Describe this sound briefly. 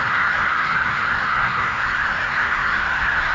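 Steady hiss of street traffic.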